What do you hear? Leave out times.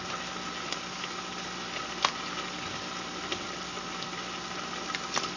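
Pot of chicken broth bubbling hot over a steady hum.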